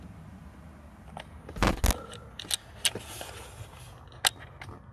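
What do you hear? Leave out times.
Handling noises: a few sharp plastic-sounding clicks and rattles.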